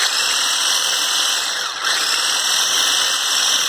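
Electric hand blender with a whisk attachment running steadily, beating chilled cream in a glass bowl to whip it, with a brief dip in sound about two seconds in.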